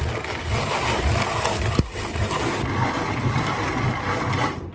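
Hand-cranked rotary drum grater grinding hazelnuts onto a metal tray, a steady crunching with a pulse at each turn of the handle; the grinding stops about four and a half seconds in.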